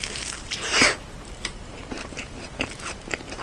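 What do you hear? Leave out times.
Close-miked eating: bites into a soft, cream-topped cake dessert and steady chewing with small mouth clicks.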